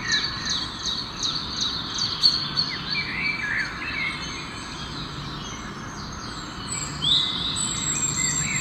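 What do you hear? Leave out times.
Small birds chirping and trilling over a faint steady hiss.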